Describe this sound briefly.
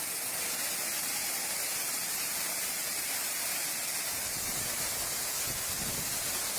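Waterfall.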